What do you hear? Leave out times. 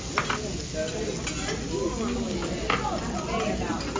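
Food sizzling on a hot teppanyaki griddle, a steady hiss, with the scrapes and sharp clicks of a metal spatula working fried rice on the steel plate.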